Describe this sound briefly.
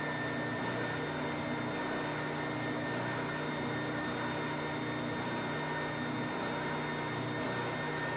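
WEN 6523 oscillating belt and spindle sander running steadily with no workpiece: an electric motor hum with a steady whine and a slow, regular pulsing in the low hum. The sanding belt is fitted and its tracking has been over-tightened, so the belt is walking up the drum.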